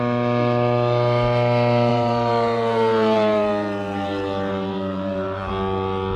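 Desert Aircraft DA-150 twin-cylinder two-stroke gas engine of a 46% scale Ultimate biplane in flight, a steady drone that slides down in pitch about two and a half to three and a half seconds in and climbs again near the end.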